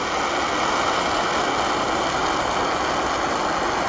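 Portable gas canister burner running with a steady, even hiss under a steel pot of water that is coming to the boil.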